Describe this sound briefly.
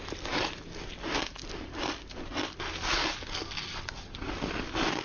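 Crunching of hard packed ice being bitten and chewed: a dense run of quick crackling crunches, mouthful after mouthful, with short dips between bites.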